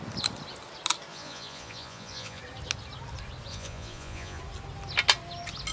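A person eating stir-fried snake meat by hand, chewing and picking it off the bone with her mouth. There are a few short, wet mouth clicks and smacks, spread out, with a small cluster near the end.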